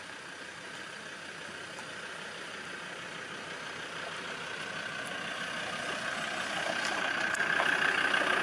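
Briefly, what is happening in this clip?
Fire-service vehicles driving past on a forest dirt track.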